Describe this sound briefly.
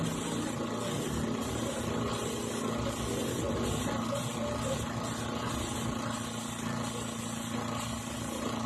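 Small air compressor feeding an airbrush, running with a steady mechanical hum and a hiss of air.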